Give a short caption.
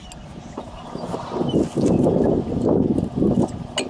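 Metal camping cookware being handled and assembled: pot, frying pan, lid and wire pot stand clinking and knocking against each other.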